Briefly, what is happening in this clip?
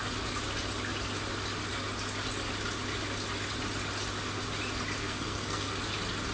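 Aquarium filter and air pump running: a steady low hum with faint trickling, dripping water.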